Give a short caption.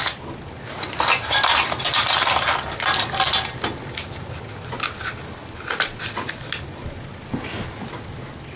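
Small items, keys among them, clicking and clattering as they are lifted out of a small ammo-style storage box and handled. Irregular short clicks and rattles.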